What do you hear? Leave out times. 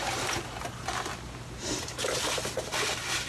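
Clear plastic packaging rustling and crinkling, with scattered light clicks and taps as a cardboard box and the small items in it are handled.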